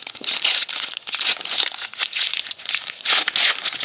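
Crinkling and crackling of plastic card packaging as baseball cards are handled and slid in and out of a clear sleeve, with many small rustles and clicks.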